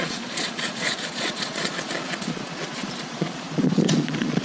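Fillet knife slicing along a whiting's backbone on a plastic cutting board: a run of small irregular clicks and scrapes as the blade works down the bones. A louder rumbling noise with a sharp click comes about four seconds in.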